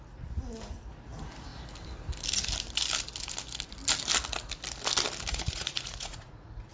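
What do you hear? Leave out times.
Foil-lined trading card pack wrappers being torn open and crinkled by hand, in a run of short rustling bursts.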